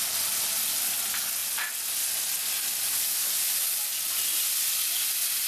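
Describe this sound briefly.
Onion, ginger, garlic and green chillies frying in oil in a large non-stick frying pan, sizzling steadily as a soaked jaggery-and-vinegar mixture is poured in and stirred with a slotted spatula.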